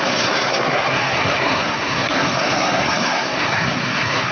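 Steady wind and water noise as a sailing boat slides close past, with one short knock about two seconds in.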